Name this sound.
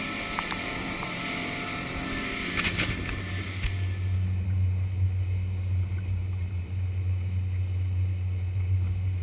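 outboard motor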